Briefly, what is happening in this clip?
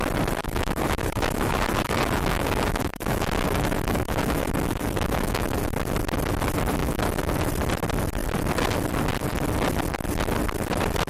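Fishing boat under way, its engine running under a loud, steady rush of wind on the microphone.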